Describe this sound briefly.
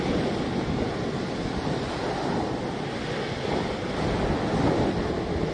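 Small waves breaking and washing up a shingle beach, with wind buffeting the microphone.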